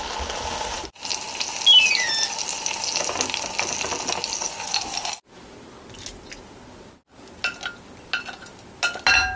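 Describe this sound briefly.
Sliced green onion sizzling and crackling as it fries in a few spoonfuls of hot oil in a small enamel pot, stirred with wooden chopsticks: scallion oil being made.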